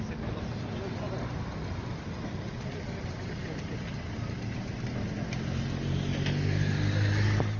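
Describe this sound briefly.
Voices talking over the low running of motor vehicle engines and road traffic.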